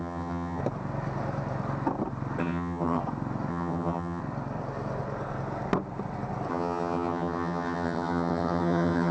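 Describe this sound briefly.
A snowblower's small engine running steadily while a snow shovel scrapes and knocks against the snow now and then.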